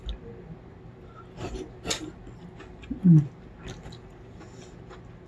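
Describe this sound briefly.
Close-up eating sounds of cold noodles (mul-naengmyeon): slurping noodles, chewing, and wooden chopsticks clicking against a stainless steel bowl, in short separate bursts.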